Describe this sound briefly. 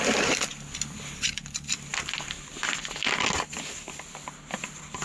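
Foil food pouch crinkling and rustling as it is handled and opened.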